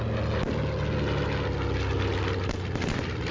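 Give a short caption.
Propeller aircraft engines running, a loud steady drone whose pitch slowly rises and falls.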